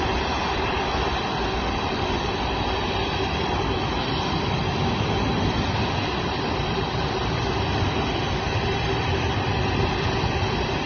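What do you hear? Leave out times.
Twin-engine wide-body jet airliner taxiing, its turbofan engines running at low power with a steady whine of several tones over a rumble.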